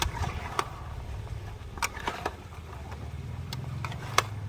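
Metal spatula and spoon clinking and scraping against a steel wok while stir-frying green beans: about eight sharp, irregular clinks over a low steady hum.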